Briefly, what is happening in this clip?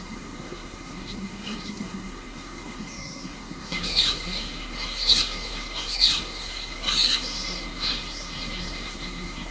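Wild birds calling over a faint outdoor background: scattered faint high chirps.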